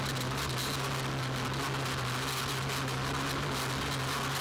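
Racing buggy engine running at steady high revs, held at one pitch while driving flat out on a dirt track, recorded loud from an onboard camera.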